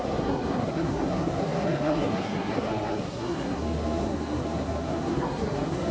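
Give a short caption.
Austrian-built multiple tie tamper running.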